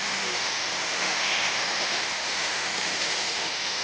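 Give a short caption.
EGO Power+ battery string trimmer running steadily while cutting grass, its motor hum wavering slightly in pitch under changing load.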